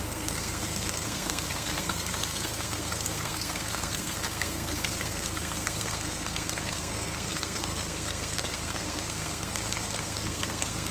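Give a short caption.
Potato wedges and fries sizzling in shallow oil in a frying pan.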